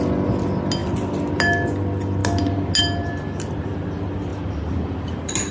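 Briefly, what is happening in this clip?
Metal spoons clinking against a glass mixing bowl while stirring cauliflower florets in batter: several separate light taps with short ringing tones.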